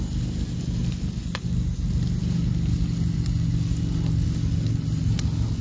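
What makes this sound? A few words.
fire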